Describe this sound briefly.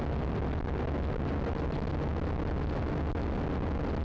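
Syma quadcopter's small electric motors and propellers running in flight, heard very close through its own onboard camera microphone: a loud, steady whir with faint humming tones and wind rush.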